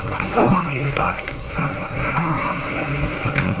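Indistinct voices talking in the background of a small room, with a couple of light clicks about half a second in and near the end.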